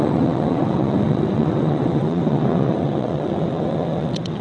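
A 1981 Learjet 35A's two Garrett TFE731 turbofans climbing out after takeoff: a steady jet rumble with a thin high whine, slowly fading. Two short clicks near the end.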